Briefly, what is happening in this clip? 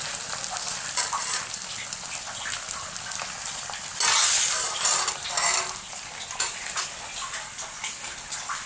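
Food frying and sizzling in a metal wok on a gas stove while a long metal spoon stirs it, scraping and clinking against the pan.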